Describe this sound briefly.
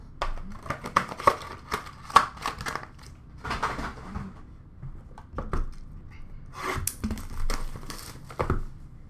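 Plastic trading-card packaging crinkling and rustling in fits and starts as a hand rummages through a plastic bin of opened packs, with sharp clicks and taps of card holders against each other.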